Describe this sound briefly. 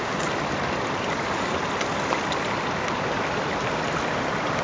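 Steady rushing noise of flowing water, with a few faint clicks over it.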